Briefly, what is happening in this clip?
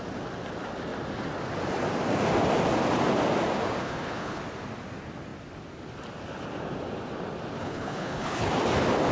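Ocean surf.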